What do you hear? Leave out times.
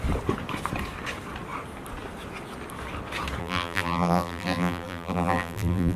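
Golden Retriever puppies play-wrestling and panting, with scattered short scuffles.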